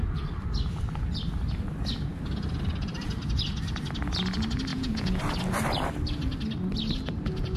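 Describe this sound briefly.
Tabby cat meowing a few times.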